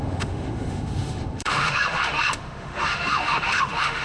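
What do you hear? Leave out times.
Boat's outboard motor running with a steady low rumble.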